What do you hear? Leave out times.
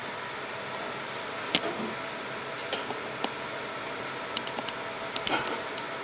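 Steady hum of running machinery with several faint tones in it, broken by scattered sharp clicks.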